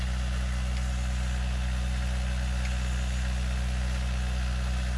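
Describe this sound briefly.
High-clearance tractor engine running at a steady speed as the machine drives along crop rows, close to the microphone.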